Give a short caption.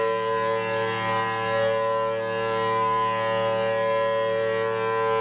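Federal Signal Thunderbolt 1000T 4/5-port rotating outdoor warning siren sounding its steady full-alert tone, a sustained two-tone chord held at full pitch. Its loudness swells and dips gently as the horn turns.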